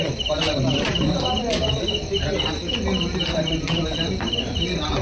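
Crickets chirping steadily in a regular rhythm, about three short chirps a second, with low murmuring voices and a few sharp clicks underneath.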